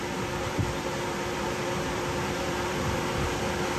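Steady fan-like rushing noise with a constant hum; a single sharp click just under a second in.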